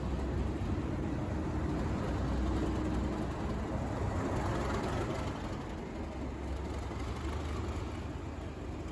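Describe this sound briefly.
Class 37 diesel locomotive 37607.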